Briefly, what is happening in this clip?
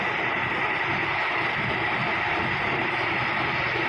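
Roll-fed printing machine running, its rollers turning with a steady mechanical rattle and a thin high whine.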